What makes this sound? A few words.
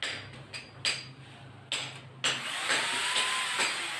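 hammer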